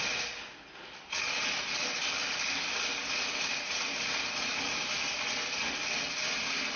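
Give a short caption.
Hand-held power tool working along the fibreglass hull's top edge.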